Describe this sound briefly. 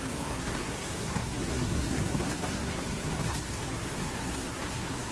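Thunderstorm.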